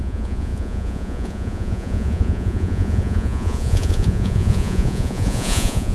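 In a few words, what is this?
car engine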